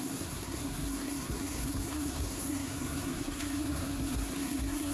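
Sliced onions with brown sugar sizzling in a frying pan as they caramelize, over a steady low hum that holds one pitch.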